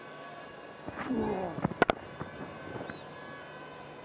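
Cricket ground ambience from the broadcast field microphones: a steady background hum, a short voice calling out just after a second in, and two sharp clicks close together about two seconds in.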